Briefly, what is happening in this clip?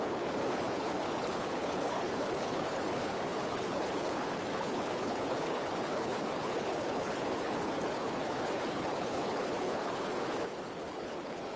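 Steady rushing noise of an aircraft in flight, heard from on board, with no distinct engine beat.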